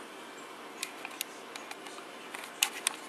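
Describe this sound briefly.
Handling noise from a handheld camera: a handful of sharp small clicks over a low steady room hum.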